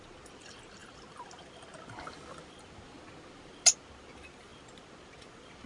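Wine being poured quietly from a bottle into a glass, then a single sharp click a little before four seconds in.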